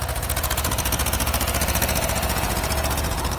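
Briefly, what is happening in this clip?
Old tractor engines running as the tractors drive past one after another, with a fast, even exhaust beat.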